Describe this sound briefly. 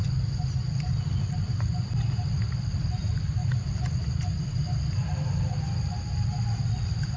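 Outdoor insect chorus.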